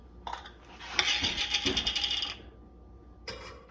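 Sweet relish being scraped out of a glass jar with a utensil: a clink, then a rasping scrape lasting about a second and a half, and a softer clink near the end.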